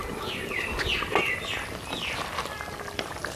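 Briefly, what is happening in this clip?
Cooking clatter: a wooden spatula knocks against a wok.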